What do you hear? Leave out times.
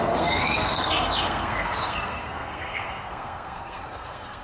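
Outdoor background noise fading down.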